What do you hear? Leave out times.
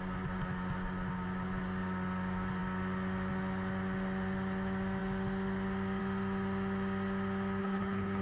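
Small youth ATV engine heard on board, running hard at a nearly steady high pitch as the quad laps a dirt track, with a rough rumble underneath.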